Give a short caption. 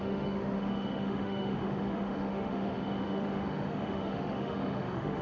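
Steady hum and noise with a high, constant whine beside a stopped Shinkansen bullet train at the platform.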